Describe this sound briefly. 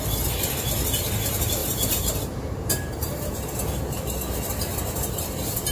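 Wire whisk beating eggs in a glass mixing bowl: a steady, continuous light clinking of the wires against the glass.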